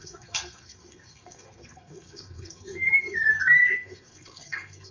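White-rumped shama (murai batu) giving a short phrase of a few clear, gliding whistled notes about two and a half seconds in. A single sharp click comes about half a second in, and two short harsh bursts come near the end.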